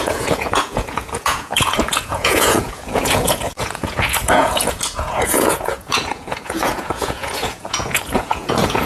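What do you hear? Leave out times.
Close-miked eating sounds from two people: chewing and smacking of mouths, with spoons and chopsticks clicking against ceramic bowls in short, irregular clicks.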